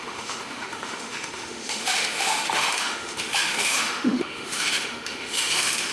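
Ice cubes tipped from a plastic scoop into plastic cups of milk, clattering and clinking in several bursts about one and a half seconds in.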